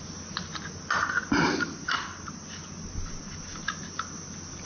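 Scattered light clicks and taps of small metal parts as the two halves of a Briggs & Stratton Flo-Jet carburetor, the upper body and the float bowl, are handled and fitted together. The loudest knocks come about one to two seconds in.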